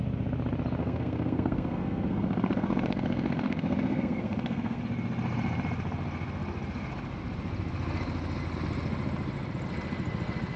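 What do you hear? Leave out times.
Kamov coaxial-rotor helicopter flying past with a water bucket slung under it.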